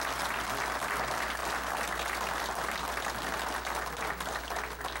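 People applauding, a steady patter of many hands clapping that begins to taper off near the end.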